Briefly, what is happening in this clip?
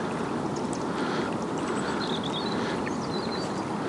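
Shallow river water running and rippling steadily.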